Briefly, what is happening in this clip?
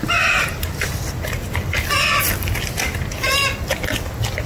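A four-month-old German shepherd puppy chewing a raw chicken quarter close up: crunching of bone with clicky chewing.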